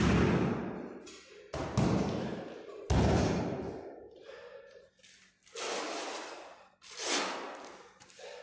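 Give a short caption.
A heavy hanging punching bag being struck with punches and kicks.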